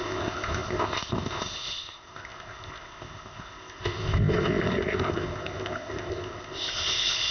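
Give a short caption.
Scuba regulator breathing underwater.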